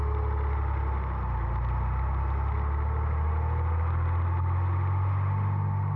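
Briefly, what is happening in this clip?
Oliver 1755 tractor's engine running steadily under way on the road.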